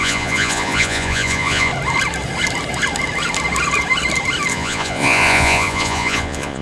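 Fishing reel being cranked while playing a hooked fish: light clicking and whirring mixed with rustling handling noise, with a short squeal about five and a half seconds in.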